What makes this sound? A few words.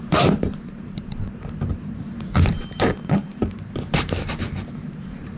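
hacksaw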